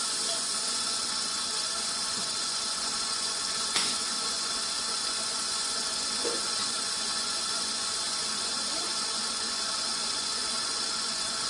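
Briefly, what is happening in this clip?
A 100 W MOPA fiber laser marker at work deep-engraving aluminium: a steady high hiss with several steady whining tones.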